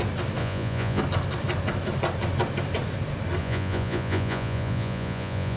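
Felting needle jabbing repeatedly into wool fiber: a run of small, irregular pokes and scratches, several a second, over a low steady hum.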